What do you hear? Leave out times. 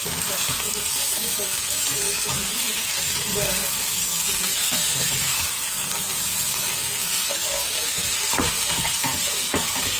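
Potatoes, onions and bell peppers frying in a cast iron skillet with a steady sizzle. A metal spatula scrapes and taps the pan as the food is stirred.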